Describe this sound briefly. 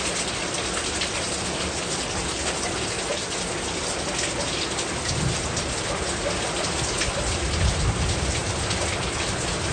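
Heavy rain falling steadily on a rooftop, a dense patter of drops.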